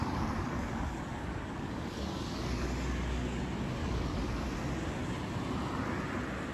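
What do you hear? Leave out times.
Road traffic on a wet street.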